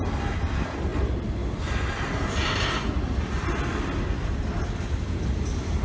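Double-stack intermodal freight cars rolling slowly past on the rails: a steady low rumble of wheels on track, with a brief hiss about two seconds in.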